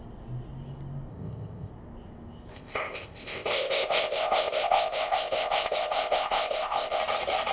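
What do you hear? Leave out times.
Hand sanding: a small wooden block with metal end caps rubbed back and forth on a sheet of sandpaper laid flat on a board. The sanding comes in runs of rapid, even strokes.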